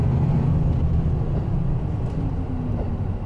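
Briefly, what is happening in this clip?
Inside a KiHa 54 diesel railcar underway.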